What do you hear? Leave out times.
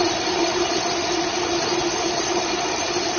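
Horizontal band sawmill running and cutting lengthwise through a large log: a steady machine hum with the rasp of the band blade in the wood.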